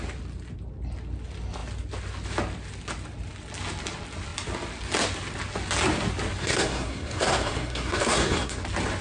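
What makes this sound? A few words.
bubble wrap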